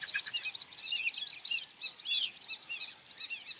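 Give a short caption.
Morning chorus of many wild birds chirping and whistling.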